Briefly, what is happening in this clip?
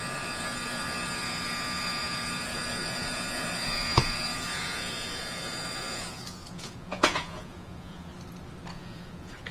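Handheld craft heat gun running steadily, a motor whine over blowing air, as it dries a fresh coat of paint on a wooden frame.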